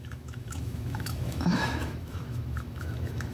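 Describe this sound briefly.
Soft clicks and rubbing close to the microphone over a steady low hum.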